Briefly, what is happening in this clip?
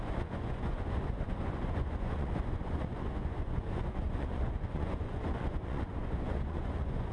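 Car driving at steady cruising speed on an open road: a continuous heavy rumble of wind and road noise with no clear engine note and no changes.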